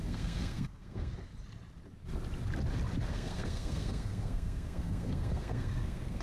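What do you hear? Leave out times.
Wind buffeting the microphone aboard a small open boat, a steady low rumble with a few faint knocks of water against the hull.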